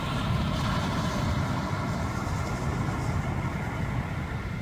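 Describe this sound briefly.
Ocean surf breaking and washing up a sandy beach.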